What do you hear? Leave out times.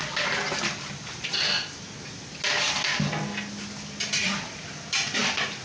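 Long metal ladle stirring raw mutton, yogurt, onions and spices in a large metal degchi, knocking and scraping against the pot at irregular moments.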